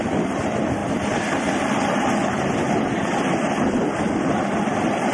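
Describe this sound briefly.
Firefighting helicopter hovering low with its water bucket slung beneath.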